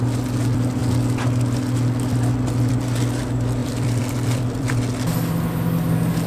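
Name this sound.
frying oil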